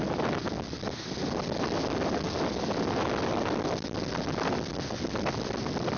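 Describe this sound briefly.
Strong wind blasting across a phone's microphone, loud and unbroken, over waves breaking and splashing against a rocky shore.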